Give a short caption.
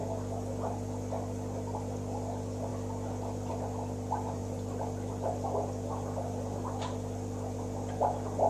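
Aquarium equipment humming steadily, with irregular bubbling and gurgling of water.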